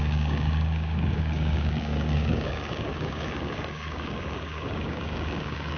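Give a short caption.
Tractor engine running steadily.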